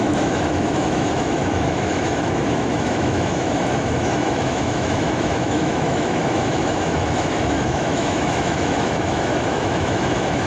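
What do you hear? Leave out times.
R46 subway train running at speed through a tunnel, heard from inside the car: a steady, loud rumble of wheels on rail with a faint steady whine above it.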